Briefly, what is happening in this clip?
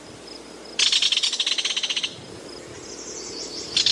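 White-throated kingfisher calling.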